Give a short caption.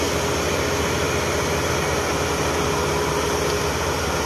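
Diesel farm tractor engines running hard, hauling a heavily loaded sugarcane trolley over rough ground. The engine sound is loud and continuous.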